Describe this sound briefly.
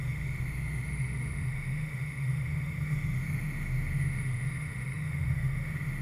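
Wind buffeting the microphone of a camera, a low rumble that swells and fades unevenly, over a steady faint high-pitched whine. No distinct game sounds stand out.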